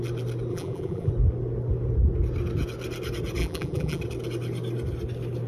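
Cardstock being handled: fingers scratching and rubbing on paper as liquid glue is applied to a tab and the pieces are pressed together, with a couple of soft bumps and a steady low hum underneath.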